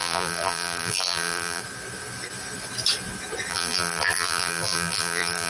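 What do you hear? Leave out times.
Light, scattered clicks and taps, about half a dozen, of painting supplies being handled at the work table: brushes and tools knocking against the palette and containers.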